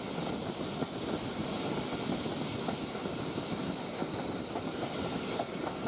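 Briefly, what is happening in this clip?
Heritage railway passenger coach running along the line, heard from its window: a steady rumble and clatter of the wheels on the track.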